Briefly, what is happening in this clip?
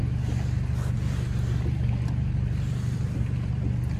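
Boat's outboard motor running steadily at slow trolling speed, a constant low hum, with wind and water noise over it.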